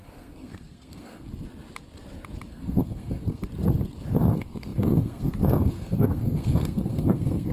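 Mountain bike jolting over a rough dirt trail, heard through a bike-mounted camera: a low rumble of irregular thuds and rattles with wind buffeting the microphone, with a few sharp clicks early on. It gets much louder about two and a half seconds in.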